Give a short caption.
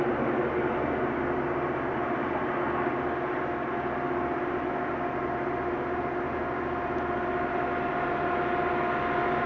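Several Southern Pacific diesel locomotives working hard under load up a steep mountain grade: a loud, steady engine drone with pitched whining tones.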